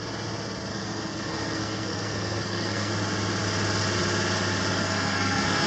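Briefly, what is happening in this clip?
Toyota LandCruiser 80 series four-wheel drive driving toward the listener, its engine running steadily and growing louder as it approaches.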